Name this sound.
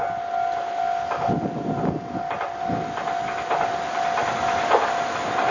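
diesel train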